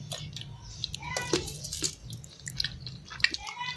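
A person chewing crunchy oven-roasted chickpeas: a run of irregular, faint crunches.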